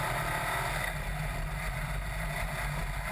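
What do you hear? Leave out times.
Sand rail dune buggy's engine running steadily under way at speed, with wind rushing over the open cage and the microphone.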